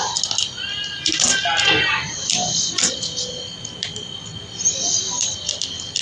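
Small plastic seasoning sachets crinkling and clicking as they are handled and torn open over a bowl of dry noodles, with scattered sharp clicks, the loudest at about one and two seconds in.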